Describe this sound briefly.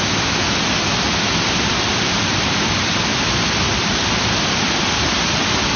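Water of the Active Pool, the terraced concrete waterfall at the Fort Worth Water Gardens, cascading down its stepped tiers into the sunken pool: a steady, even rush of falling water.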